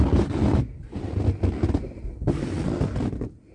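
Wind buffeting the microphone in uneven gusts, with brief lulls between them.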